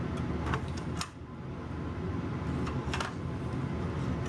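A butter knife clicking and scraping against an aluminium baking sheet while cutting a meatloaf, a handful of sharp clicks over a steady low background hum.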